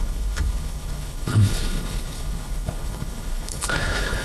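A quiet room with a low steady hum. About one and a half seconds in, the reader lets out a short soft sigh, and a few faint clicks, mouse clicks, come through, two of them close together near the end.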